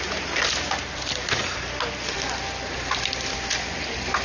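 A series of irregular sharp knocks and clicks, about a dozen, over a steady low hum.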